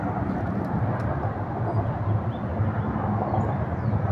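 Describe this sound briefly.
Steady rushing wind noise on the microphone outdoors, rising and falling in gusts.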